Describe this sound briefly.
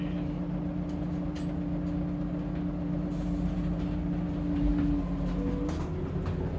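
Scania Omnidekka bus's 9.3-litre DC9 diesel engine.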